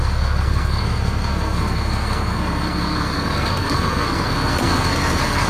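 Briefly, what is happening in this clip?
Ford F650 medium-duty truck's diesel engine idling steadily, heard from inside the cab, with a thin steady high whine over the low engine hum.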